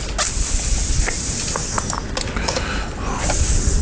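Computer keyboard keystrokes and clicks, irregular and spaced out, over a faint steady hiss.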